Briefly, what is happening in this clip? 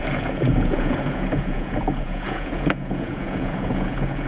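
Surf boat being rowed through the surf: wind buffeting the camera microphone and water rushing along the hull, with repeated sharp knocks of the oars in their gates.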